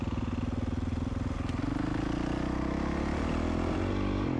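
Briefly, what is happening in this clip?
Honda CRF450RL's single-cylinder four-stroke engine running loud, heard from the rider's seat, its note rising and falling as the throttle opens and closes.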